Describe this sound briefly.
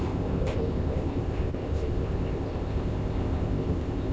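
Cabin noise of a 1986 MAN SL202 city bus with a ZF Ecomat automatic gearbox, heard from inside.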